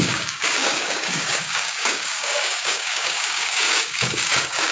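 Thin clear plastic snack bag crinkling as it is picked up and handled.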